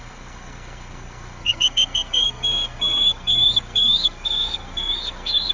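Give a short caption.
Osprey calling: a series of about a dozen high whistled chirps.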